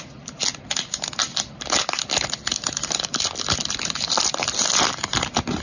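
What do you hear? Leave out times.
A trading card pack wrapper being torn open and crinkled by hand.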